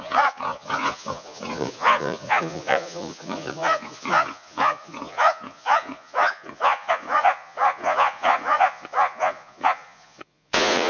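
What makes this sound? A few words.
hunting dog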